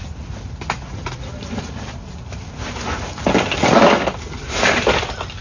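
Ice cubes being dumped into a cooler: a tick about half a second in, then two loud crunching, clattering pours about three and four and a half seconds in.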